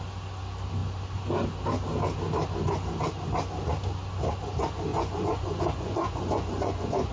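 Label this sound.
scissors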